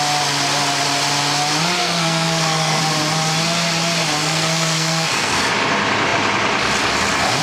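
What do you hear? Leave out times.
Chainsaw running hard as it cuts into the trunk of an uprooted tree, its pitch rising and sagging as the chain bites and eases off.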